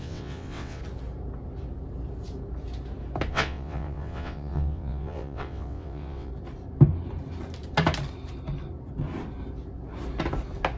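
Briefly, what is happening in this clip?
Hands handling objects: irregular knocks, clicks and rustles, some sharp, over a steady low hum.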